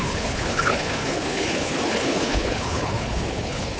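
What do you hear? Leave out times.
Ocean surf breaking on a beach.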